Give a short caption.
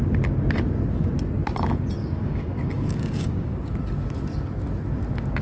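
Handling noises from a plastic tub of wet cat food.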